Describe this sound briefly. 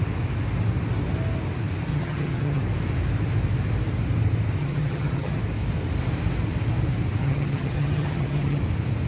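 Motor boat under way: a steady low engine drone with the churning of the propeller wake and wind buffeting the microphone.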